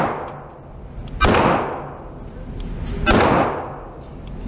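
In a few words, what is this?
pistol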